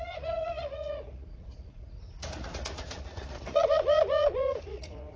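A dove calling in quick series of short rising-and-falling coo notes, in two bouts; the second, about three and a half seconds in, is the louder. Between the bouts there is a brief rustle of wings flapping.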